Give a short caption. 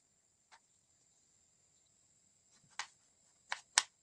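Kitchen knife chopping peeled tomatoes on a plastic cutting board.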